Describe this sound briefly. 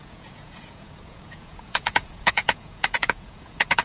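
Mallet blows driving a carving chisel into a wooden board.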